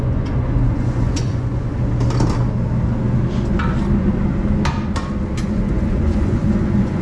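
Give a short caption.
Food sizzling on a restaurant griddle over a steady low hum.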